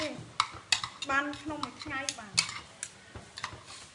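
A metal spoon and fork clinking and scraping against a ceramic bowl while tossing a dressed shredded cabbage and carrot salad, in quick irregular clicks.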